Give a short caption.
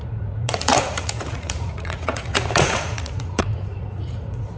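Clear plastic clamshell fruit pack being handled and opened.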